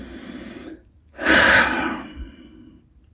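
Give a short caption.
A man breathing: a faint breath in.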